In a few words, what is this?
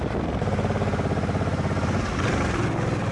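motorcycle engine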